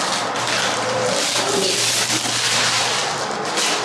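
Plastic wrapping crinkling and rustling in several uneven swells as a packed part is unwrapped and handled.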